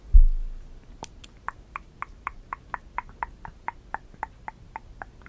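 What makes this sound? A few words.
makeup pen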